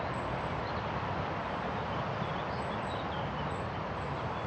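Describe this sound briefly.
Steady road traffic noise from a nearby road.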